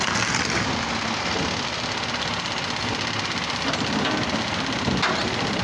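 Automated side-loader garbage truck's diesel engine running steadily while its hydraulic arm lifts a wheeled trash cart up over the hopper, with a sharp knock about five seconds in.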